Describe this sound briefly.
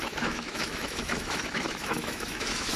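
Mountain bike descending a rocky, overgrown singletrack: a continual clatter and rattle of the bike over rocks, with brush scraping against the bike and rider.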